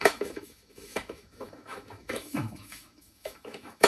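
Hard plastic toy parts being handled and fitted onto a model helicopter: a scattering of light clicks and knocks, the sharpest one near the end.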